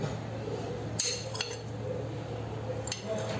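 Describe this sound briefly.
Metal fork clinking and scraping against a ceramic plate as a soft cake is cut into, a few sharp clinks spread out over a steady low hum.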